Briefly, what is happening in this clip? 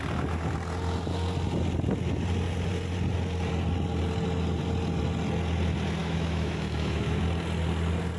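Diesel tractor engines running steadily as they work a wet paddy field, a continuous low drone with no letup.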